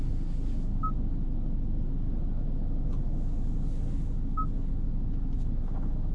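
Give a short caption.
Cabin noise of a 2022 Kia K8 sedan with a 2.5-litre four-cylinder petrol engine, driving in town: a steady low rumble from engine and road. About a dozen short, high beeps sound at uneven intervals, with a few faint clicks.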